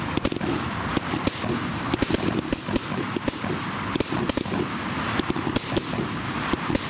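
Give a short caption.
Display fireworks, cakes and candles, firing a dense, rapid barrage of bangs and crackling with no pause.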